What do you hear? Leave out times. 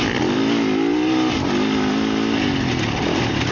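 Yamaha YZ450F dirt bike's single-cylinder four-stroke engine under way on the trail, revving hard. The engine note climbs and falls over and over with the throttle.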